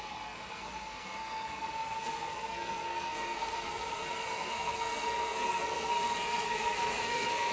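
EP2K electric locomotive pulling a passenger train away from a standstill. It gives a steady whine that rises slightly in pitch over the rumble of wheels on rails, growing louder as it draws level and passes close by.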